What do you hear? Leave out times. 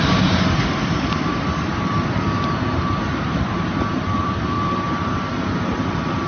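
Diesel multiple units idling at a station platform.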